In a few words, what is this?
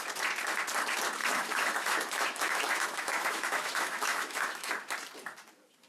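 audience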